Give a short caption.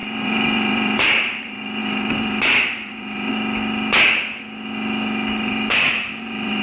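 Pneumatic coil nailer firing nails into plywood loft flooring.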